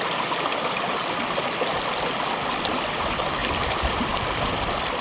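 Shallow river water running steadily over rocks. A low rumble joins in about two and a half seconds in.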